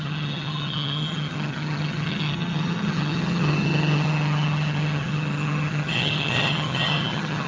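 A motor vehicle engine running steadily, its low drone growing louder towards the middle and easing off near the end.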